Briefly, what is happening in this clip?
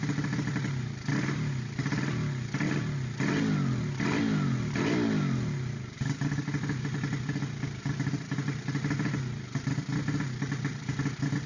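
Honda Supra motorcycle's single-cylinder four-stroke engine, fitted with Honda Sonic 150 valves, running.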